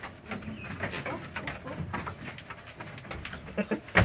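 Goats moving about on a slatted wooden pen floor, with faint low sounds and shuffling and one sharp knock about four seconds in.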